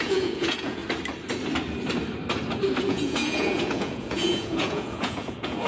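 Freight train covered hopper cars rolling past: steel wheels clatter over the rail in an uneven run of sharp clicks above a steady rolling roar, with short squealing tones from the wheels now and then.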